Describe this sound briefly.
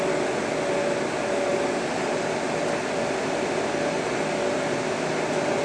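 Dash 8-300's Pratt & Whitney PW123 turboprop engines and propellers running at low taxi power, heard inside the cabin: a steady drone with several held tones.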